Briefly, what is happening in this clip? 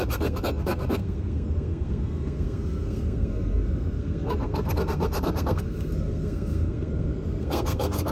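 A coin scraping the coating off a scratch-off lottery ticket in several bursts of quick rasping strokes, with pauses between them, over a steady low rumble.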